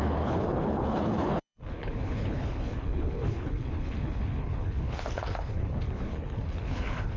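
A road train of side-tipper trailers passing close by, a steady low engine drone under loud tyre roar, cut off suddenly about one and a half seconds in. After that, wind rushing over the microphone of a moving bicycle, with a low rumble of tyres on the road.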